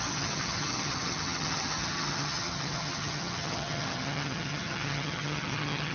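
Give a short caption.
Slow, jammed road traffic on a wet road: truck, bus and car engines running as they creep past, over a steady hiss of tyres on wet tarmac.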